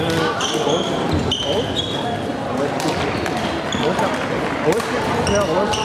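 Busy sports-hall din: many indistinct voices at once, with repeated short high squeaks of court shoes on the wooden floor and occasional sharp racket hits on the shuttlecock, all echoing in the hall.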